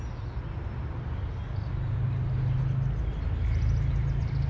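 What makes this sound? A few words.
engine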